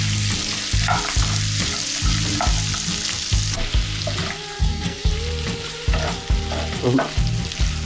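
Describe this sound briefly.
Chopped onions, cashews and chillies sizzling as they fry in a nonstick frying pan, with a steady hiss throughout. A wooden spatula scrapes and taps against the pan in frequent short strokes as they are stirred.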